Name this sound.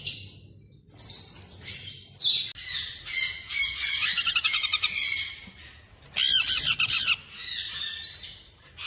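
parrot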